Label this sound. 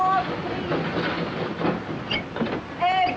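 voice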